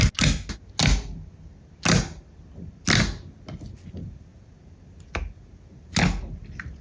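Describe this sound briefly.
Slime being pressed and squeezed by hand, giving sharp pops and crackles as trapped air bursts: single pops between thicker runs of crackling, with short pauses in between.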